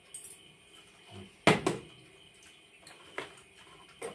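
Plastic water bottle knocking against a tiled floor during a bottle flip: one sharp knock about one and a half seconds in, then a few lighter knocks.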